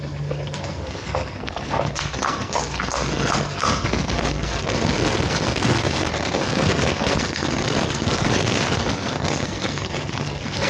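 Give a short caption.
Close-miked wet chewing, lip smacks and mouth clicks of a person eating soft bhuna khichuri rice and chicken curry by hand.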